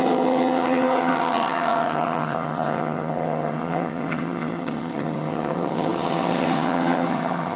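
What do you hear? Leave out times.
Cars lapping a road-racing circuit, their engines revving up and down as they come past one after another.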